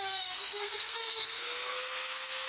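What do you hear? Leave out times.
Dremel rotary tool with a cut-off disc spinning up to a high steady whine, its pitch dipping a few times under load as the disc cuts through the plastic latch tab of a type 2 charging plug.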